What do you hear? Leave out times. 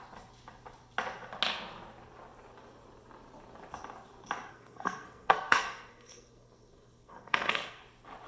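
Puppy working a Nina Ottosson dog puzzle: cylinder pegs knocking and clattering against the round board and the hard floor as they are nosed and pawed out of their holes, in irregular knocks.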